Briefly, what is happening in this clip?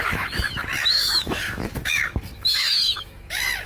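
A flock of gulls calling, with many harsh squawks overlapping into a steady clamour.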